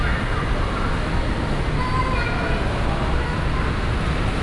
Jingan Station, Zhonghe Dist., New Taipei City - In Hall MRT station
In Hall MRT station
Sony PCM D50+ Soundman OKM II
New Taipei City, Taiwan, 26 May 2012